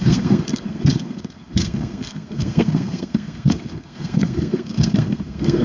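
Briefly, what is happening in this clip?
Dog sled running over a snowy trail: an uneven, rumbling scrape of the runners on the snow.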